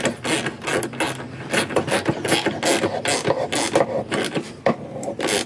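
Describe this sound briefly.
Ratchet wrench clicking in irregular runs as it turns a half-inch pipe-thread tap into a metal turbo oil-drain flange, cutting the threads deeper.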